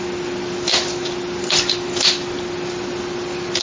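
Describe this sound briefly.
Sharp kitchen knife dicing a green bell pepper on a plastic cutting board: about nine crisp chops at uneven intervals, with a faint steady hum underneath.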